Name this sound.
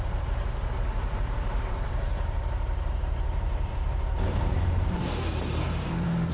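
truck engine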